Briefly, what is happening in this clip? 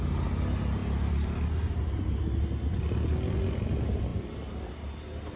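Polaris Ranger 150 youth side-by-side's small single-cylinder engine running and revving as it drives over dirt trail, swelling and easing with the throttle. The sound changes abruptly where clips are cut together.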